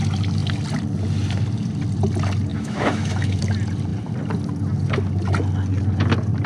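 Water streaming and dripping off a cast net as it is hauled up out of the river, with scattered small splashes and ticks from the wet mesh. Under it runs a steady low motor hum.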